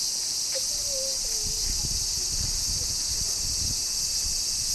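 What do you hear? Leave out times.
Steady high-pitched chorus of insects.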